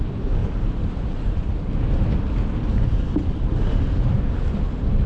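Wind buffeting the microphone of a moving bicycle, a steady low rumble, with one short squeak about three and a half seconds in.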